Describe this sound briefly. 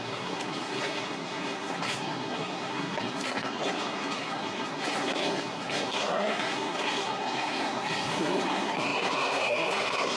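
Outdoor background noise with scattered rustles and clicks and indistinct voices in the distance.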